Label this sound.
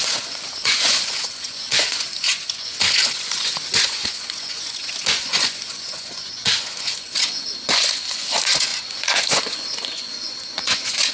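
dry leaves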